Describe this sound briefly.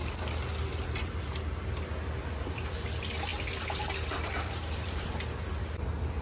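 Tap water running and splashing into a steel tray of water spinach leaves as they are rinsed by hand, with a few light clatters of the tray.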